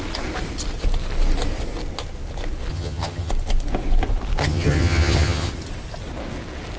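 A cheek knife cutting into a tripletail's head: scattered small clicks and scrapes of the blade on scales and bone, with one dull thump a little before five seconds in.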